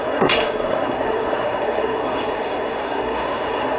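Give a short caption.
A fork clinking against a plate.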